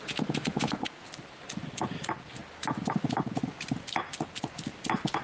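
Heavy stone roller crushing whole shallots on a flat grinding stone: irregular sharp knocks of stone on stone with crunching, in quick clusters.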